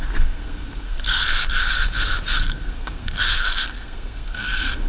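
Wind rumbling on the microphone over water moving around a kayak, broken by several short scratchy, scraping bursts in the middle and near the end.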